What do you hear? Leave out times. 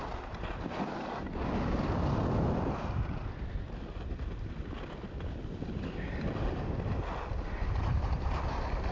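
Wind buffeting the microphone during a ski descent, mixed with the hiss and scrape of skis on packed snow. It swells and fades irregularly with the turns.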